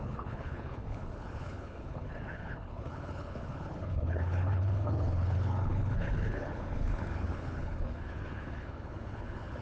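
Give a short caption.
Honda CB500X parallel-twin engine running on a ride, with a steady low drone.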